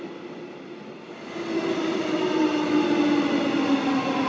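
Electric subway train's traction motors whining beside the platform, louder from about one and a half seconds in, with one low tone slowly falling and a higher tone rising.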